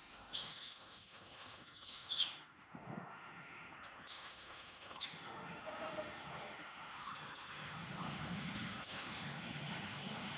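Birds chirping in high-pitched bursts: a long run of calls about half a second in, another shorter run a few seconds later, then a few brief chirps, over a faint steady outdoor background.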